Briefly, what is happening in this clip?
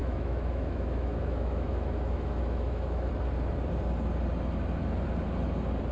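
Sherp ATV's diesel engine running steadily as the vehicle drives across lake ice, a deep, even drone with a rushing noise over it.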